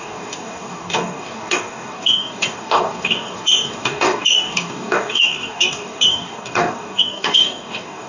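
Irregular small clicks and light taps of a screwdriver and wire against a circuit-breaker panel's metal box and terminals, about two a second, many with a short high ring.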